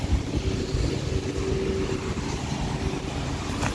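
Honda Ridgeline's 3.5-litre V6 idling, a steady low hum, with a short click near the end.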